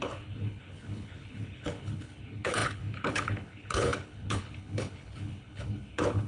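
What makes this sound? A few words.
stir-frying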